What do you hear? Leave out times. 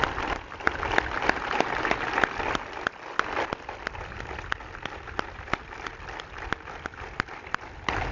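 Crowd applauding, a dense patter of many hands clapping.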